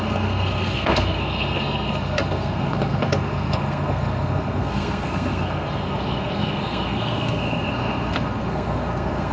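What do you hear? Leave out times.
Hand screwdriver turning screws into a pool skimmer faceplate.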